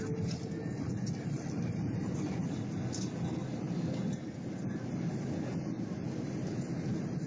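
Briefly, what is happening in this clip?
Jet airliner cabin noise during the landing roll: a loud, steady low rumble from the engines and the wheels on the runway.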